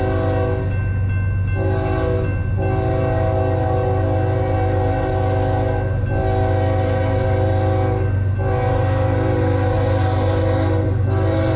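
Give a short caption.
Locomotive air horn, a Nathan Airchime K5HL, sounding a series of long blasts broken by brief gaps.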